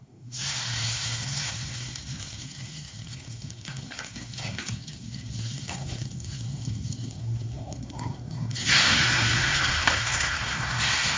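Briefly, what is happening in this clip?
Egg and a burger bun frying in oil on a flat griddle (tawa), sizzling.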